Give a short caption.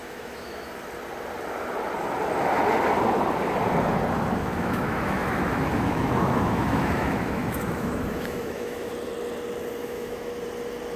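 Road traffic.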